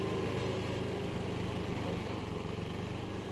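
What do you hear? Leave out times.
Predator 28RX tracked stump grinder's engine running steadily at working speed as its cutter wheel grinds down a long-dead oak stump, which cuts fairly easily.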